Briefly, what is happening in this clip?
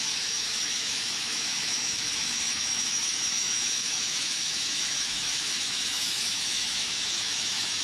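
PVC pipe extrusion line running: steady machine noise with a high, even whine over it.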